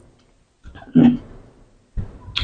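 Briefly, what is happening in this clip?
A person coughing.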